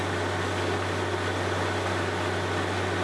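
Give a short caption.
Truck-mounted borewell drilling rig's engine running steadily at a loud level.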